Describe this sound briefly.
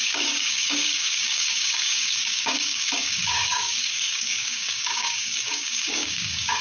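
Sliced onions sizzling in hot oil in a nonstick pan, with a spatula scraping and tapping against the pan as they are stirred.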